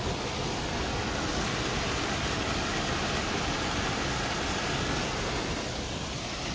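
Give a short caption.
Steady rushing of swollen, muddy floodwater pouring over a pond's stone spillway at very high flood flow.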